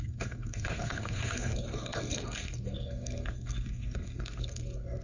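Hands squeezing and kneading jiggly slime: soft wet squishing with clusters of small sticky pops and clicks, busiest in the first three seconds and thinning out after.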